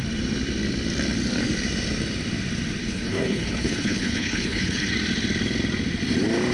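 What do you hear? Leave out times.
Motorcycle engines running at low speed.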